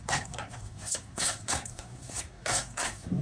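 A deck of oracle cards being shuffled by hand: quiet, irregular flicks and slaps of the cards, about three a second.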